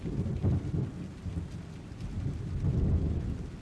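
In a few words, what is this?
water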